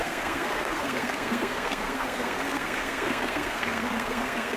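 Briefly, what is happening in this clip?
Shallow creek water running steadily over rocks and pebbles.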